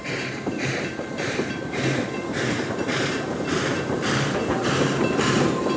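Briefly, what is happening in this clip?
NGG16 Garratt steam locomotive's whistle sounding one short chord.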